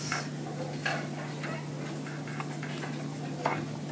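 Pen tip writing on an overhead-projector transparency: faint, irregular ticks and short scratches of handwriting, a little stronger about a second in and again near the end, over a steady low hum.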